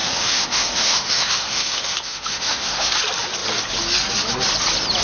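Coconut husks scrubbing a young elephant's wet hide, a dense run of quick rasping strokes.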